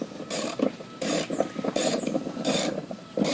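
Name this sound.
ratchet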